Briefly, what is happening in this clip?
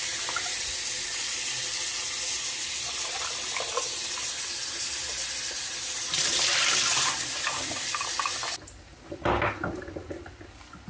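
Shrimp tipped from a crinkling plastic bag clink into a glass bowl.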